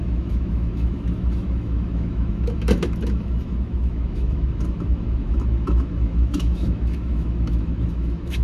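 Steady low hum of an idling vehicle engine at a gas pump, with scattered clicks and a louder clunk about two and a half seconds in.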